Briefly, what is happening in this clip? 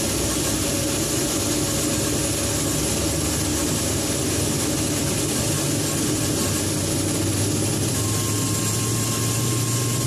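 C-130 Hercules' Allison T56 turboprop engines running, heard from inside the cockpit as a steady, loud engine noise.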